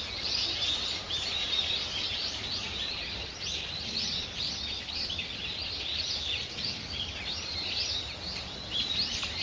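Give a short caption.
A flock of Japanese white-eyes calling.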